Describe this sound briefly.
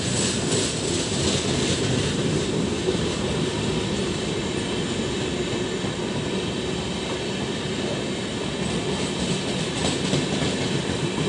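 Passenger train of LHB coaches rolling past, its wheels rumbling and clacking steadily over the rail joints.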